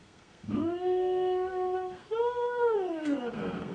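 A woman's voice holding two long wordless notes: the first steady for over a second, the second rising slightly, then sliding down as it fades.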